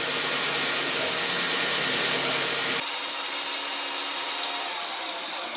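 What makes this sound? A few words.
belt grinder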